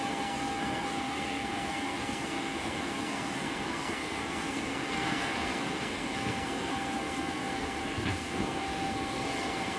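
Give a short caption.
Hankyu 5300 series electric train heard from inside the car while running: a steady drive whine over the wheel-and-rail rumble.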